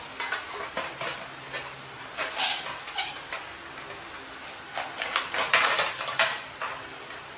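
A mud crab being pulled apart by hand in a stainless steel tray: shell and claws knock and scrape against the metal in scattered clicks. Denser crackling about 2 seconds in and again around 5 to 6 seconds in comes as the top shell is pried off.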